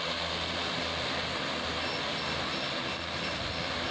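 Large multirotor drone's propellers spinning with a steady whir and low hum as it lifts off the ground.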